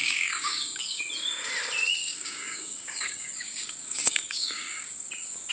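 Small birds chirping in quick, falling notes, with a thin held whistle a little past one and a half seconds in, over a steady high insect drone. One sharp click about three and a half seconds in.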